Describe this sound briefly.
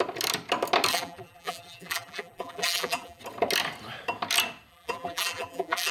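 Hand ratchet clicking on its back-strokes while loosening the upper mounting nut of a rear shock absorber.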